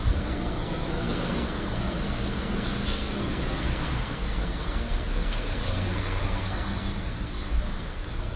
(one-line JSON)
{"title": "Jhongshan Rd., Rueisuei Township - Street corner", "date": "2014-10-08 16:05:00", "description": "Traffic Sound, Children", "latitude": "23.50", "longitude": "121.38", "altitude": "103", "timezone": "Asia/Taipei"}